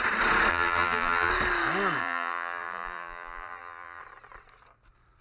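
Corded reciprocating saw cutting through a metal hurricane bracket. Less than one and a half seconds in it stops cutting and the motor winds down, its pitch falling as it fades over the next few seconds.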